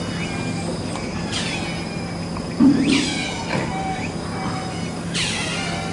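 Animal calls: a high call falling in pitch, repeated about every two seconds. A short low sound about two and a half seconds in is the loudest moment.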